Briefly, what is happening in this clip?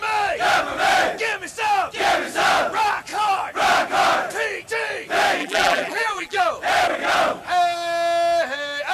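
A large group of Marine recruits shouting a military cadence chant in unison, in a steady rhythm of loud syllables with the words blurred together.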